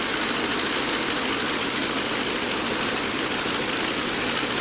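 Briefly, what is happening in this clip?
Portable band sawmill running steadily as its blade saws a thin slab off the top of a log.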